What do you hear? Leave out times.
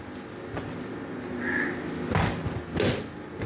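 Cloth being slapped to beat the dust out.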